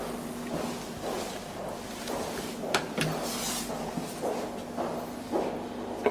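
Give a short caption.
Deve Schindler elevator running between floors: a steady hum and faint whine with scattered sharp clicks.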